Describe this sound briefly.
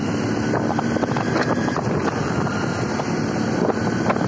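Motorcycle engine running while riding, heavy wind rush on the microphone.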